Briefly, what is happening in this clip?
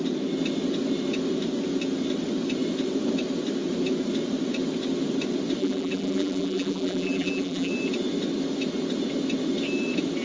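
Steady hum of an idling police patrol car picked up by its dashcam audio, with faint regular ticking.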